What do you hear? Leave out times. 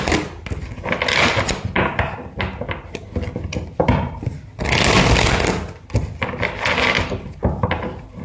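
A deck of cards being riffle-shuffled on a wooden table, over and over.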